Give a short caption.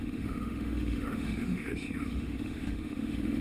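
KTM 990 Adventure's V-twin engine running at low speed, the throttle opening and closing as the bike climbs a loose rocky trail.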